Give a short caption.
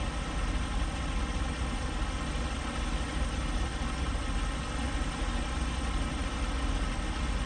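Semi-truck's diesel engine running steadily at low revs, heard from inside the cab as the truck creeps through a parking lot.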